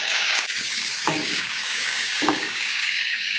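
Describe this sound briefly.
Water poured into a hot cast iron skillet of fried onion, spices and potato, sizzling steadily.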